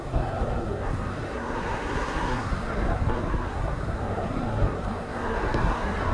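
Wind rushing over the microphone while cycling, mixed with road traffic; a van passing close alongside about halfway through.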